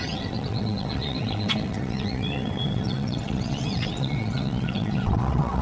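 Outdoor ambience: small birds chirping and twittering in the background over a steady low hum, with one sharp click about one and a half seconds in. Near the end a louder low rumble comes in.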